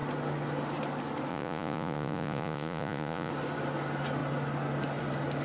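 A steady low mechanical hum over a noisy background, with a brief rising squeak near the end.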